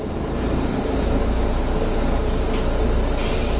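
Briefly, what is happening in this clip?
Interior ride noise aboard a Mercedes-Benz Citaro G C2 articulated bus under way: a steady low rumble from the drivetrain and road with scattered rattles and clicks.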